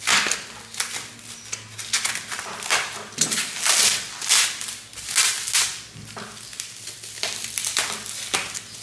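Plastic bubble wrap crinkling and rustling in irregular crackles as it is slit with a box cutter and pulled away from a small box by hand.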